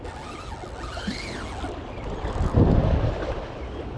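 Sea waves washing against the boulders of a rock jetty, with wind buffeting the microphone and a louder rush about three seconds in.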